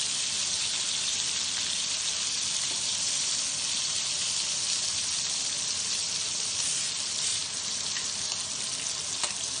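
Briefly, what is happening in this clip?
Pork ribs boiling hard in cola in a wok over high heat, a steady bubbling sizzle.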